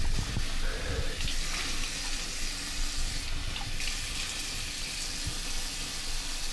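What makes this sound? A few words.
water tap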